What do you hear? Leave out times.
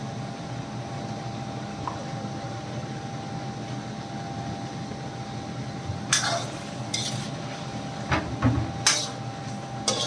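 A long steel spoon stirring chicken pieces frying in ghee in a steel karahi, scraping and clanking against the pan.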